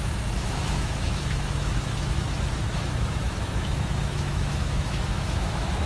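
Water spraying and dripping in a rollover car wash onto the car and the wet bay floor: a steady rain-like patter with scattered drips over a low, steady machinery hum.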